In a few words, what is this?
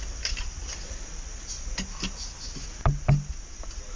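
spirit level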